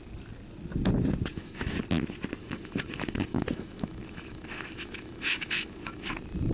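Handling noise from a small camera being moved and set in place: a run of knocks, bumps and scrapes through the first half, a few more near the end, over a steady low hum.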